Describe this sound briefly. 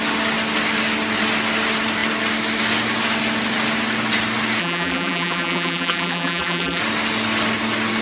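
Horizontal hydraulic waste-paper baler running.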